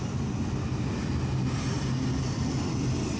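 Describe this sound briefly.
Double-stack intermodal freight cars rolling past close by: a steady rumble and clatter of steel wheels on rail.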